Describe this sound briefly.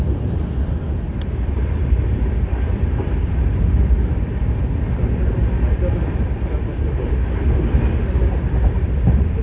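Passenger express train running at speed, heard from an open coach doorway: a steady, loud low rumble of wheels on rails.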